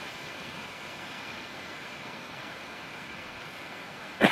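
Steady, even background hiss with no distinct events. Near the end comes a short, louder burst of a man's voice as he starts to speak again.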